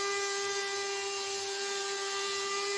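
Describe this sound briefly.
Electric plunge router with a 2-inch spoilboard surfacing bit running at a steady high whine, cutting across the face of a solid oak slab as it is pushed along a router sled to flatten it. The sound starts abruptly and holds a steady pitch, wavering only slightly as the cut goes on.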